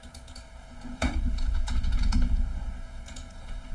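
Typing on a computer keyboard: a short, fairly quiet run of key clicks starting about a second in, with one sharper click near the start of the run, as a short word is typed in.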